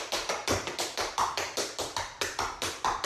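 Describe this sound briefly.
Tap shoes dancing a fast tap combination on a bamboo floor mat.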